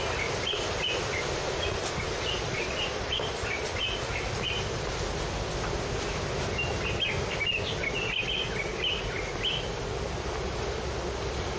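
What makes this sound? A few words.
bird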